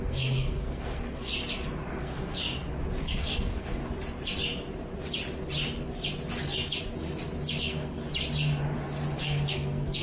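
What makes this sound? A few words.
bird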